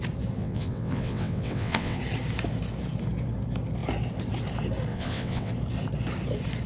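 Paper rustling and light tapping as the pages and tags of a handmade paper junk journal are handled and turned, with one sharper click about one and a half seconds in.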